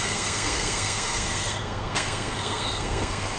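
Compressed air hissing out of a JR 719 series electric train's air system. The hiss breaks off about one and a half seconds in and starts again a moment later, over a steady low hum.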